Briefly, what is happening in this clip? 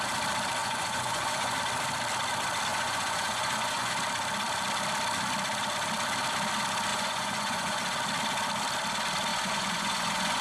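Yamaha/Mariner 6E9 40 HP two-stroke outboard motor running steadily at idle.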